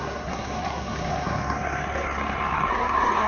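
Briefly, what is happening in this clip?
Caterpillar D4H Series II crawler dozer's diesel engine idling steadily.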